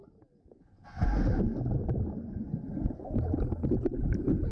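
Muffled underwater rumbling and gurgling of churned pool water and bubbles, heard through a submerged GoPro's waterproof housing. It starts about a second in with a brief brighter rush, then goes on as a dense low rumble with scattered small clicks.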